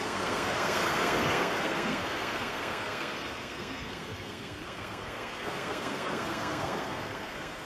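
Steady rushing noise, like wind or surf, swelling about half a second in and then slowly easing off.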